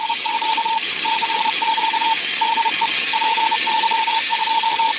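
Morse code: a mid-pitched beeping tone keyed in quick dots and dashes over a steady hiss of radio static.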